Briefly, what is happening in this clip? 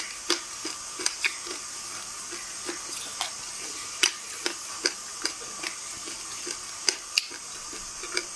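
Close-miked eating: dry black sesame seeds chewed and crunched, many short sharp crackles at an irregular pace over a steady hiss.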